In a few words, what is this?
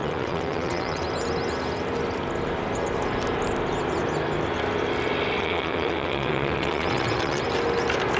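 engine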